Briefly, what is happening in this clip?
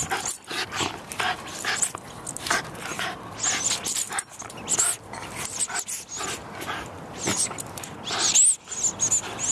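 Welsh terrier puppy whimpering during a game of fetch.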